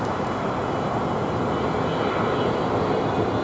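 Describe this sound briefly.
Boeing 777 airliner with GE90 turbofan engines passing low overhead on approach to land.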